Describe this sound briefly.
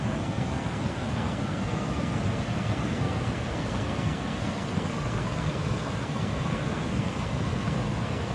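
Steady rush of river rapids and falls below a footbridge.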